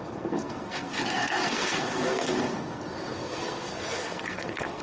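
Scraping and rustling as new wiring is pulled and guided through a steel chassis rail, swelling for a second or two, with a few small clicks and a couple of sharp knocks near the end.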